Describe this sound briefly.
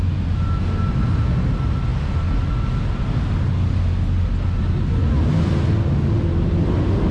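Twin V8 engines of a jet boat running steadily, with wind buffeting the microphone and water rushing past.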